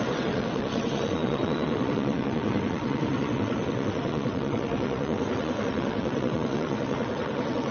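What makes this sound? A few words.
compressed air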